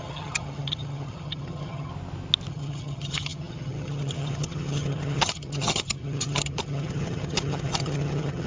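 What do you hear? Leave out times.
A 1997 Ford F-150's 4.6-litre V8 idling through a 3-inch Flowmaster three-chamber exhaust.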